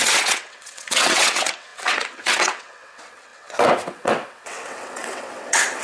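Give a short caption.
Plastic snack packets and packing paper crinkling and rustling as food is handled and packed into a cooler box, with a few sharp knocks in between.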